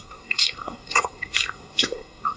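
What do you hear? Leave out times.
Close-miked chewing of crispy McDonald's fried chicken: irregular small crunches and wet mouth sounds.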